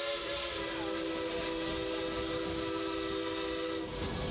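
Steam locomotive whistle blowing one long chord of several notes. It wavers briefly near the start and cuts off suddenly about three and a half seconds in. After that, the rumble of the moving train cars.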